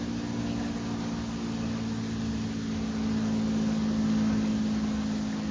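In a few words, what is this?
engine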